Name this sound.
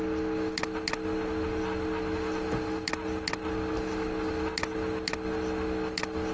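computer mouse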